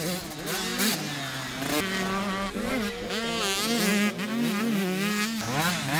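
Motocross dirt bike engines revving hard on the track, the pitch rising and falling over and over as the riders work the throttle through jumps and corners, with several engines overlapping.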